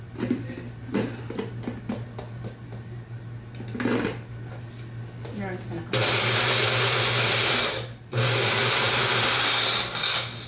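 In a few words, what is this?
blender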